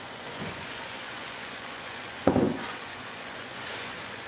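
Lamb and yogurt masala sizzling steadily in a pan over high heat, with one sudden loud thump about two and a half seconds in as the cauliflower is tipped into the pan.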